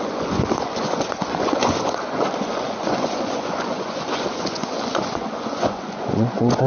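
Footsteps and the rustle of brush and leaves as someone walks through dense undergrowth, with scattered small snaps and clicks. A short vocal sound comes about six and a half seconds in.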